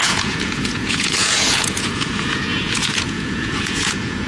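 Plastic film being peeled back off a black plastic meal tray, crinkling and crackling in bursts: a loud one at the start, another about a second in, then a few short crackles near the end.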